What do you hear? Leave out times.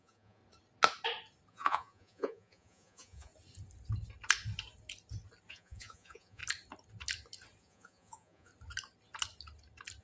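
Chewing and crunching a very hard piece of baked clay: irregular crisp cracks and clicks between quiet gaps.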